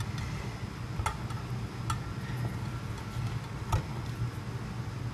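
About four sharp clicks a second or two apart: a smooth-edge manual can opener knocking and clamping on the rim of a large steel can as it is fitted on.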